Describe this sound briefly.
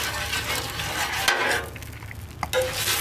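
Hot Blackstone steel flat-top griddle sizzling as its surface is wiped and scraped with a cloth pad, with liquid hissing on the hot plate.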